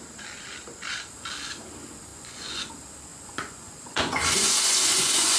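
Bathroom tap turned on about three and a half seconds in, water running into the sink as a steady hiss for about two seconds, then shut off.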